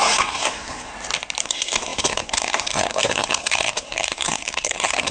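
Foil booster pack crinkling and crackling in the hands as it is handled, in a dense, irregular run of small crackles.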